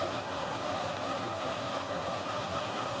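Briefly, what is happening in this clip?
Tractor-powered wheat thresher running steadily while threshing wheat.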